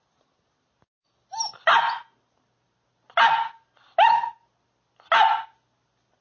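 Young Coastal Wolf puppy barking four times, about a second apart, the first bark led in by a short whine, to ask for a treat without being told to speak.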